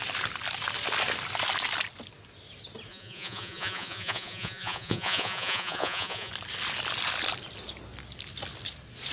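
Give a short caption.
Wet sand-cement paste being squeezed and crumbled by hand into a bowl of cement water: gritty crunching and crackling mixed with sloshing, dripping and splashing.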